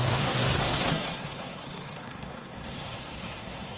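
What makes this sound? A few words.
go-kart engine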